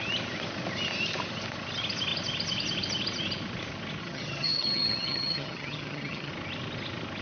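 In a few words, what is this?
hum and birds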